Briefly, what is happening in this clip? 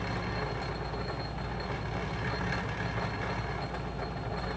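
Atlas metal lathe running slowly in back gear while a large twist drill bores a 1-inch hole through a metal part in the four-jaw chuck.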